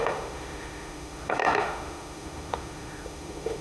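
Plastic pop-tube toy being stretched and bent, its ribbed sections giving a quick cluster of sharp pops and clicks about one and a half seconds in, with a few faint ticks afterwards.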